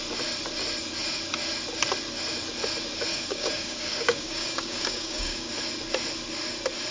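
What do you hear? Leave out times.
A 5.5 mm nut driver turning small screws in a metal instrument-cluster housing: a scattering of faint, irregular clicks and ticks over a steady room hiss.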